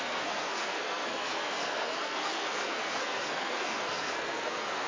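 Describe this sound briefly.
Rocky stream and waterfall water rushing in a steady, loud hiss, with a few short rising whistles over it.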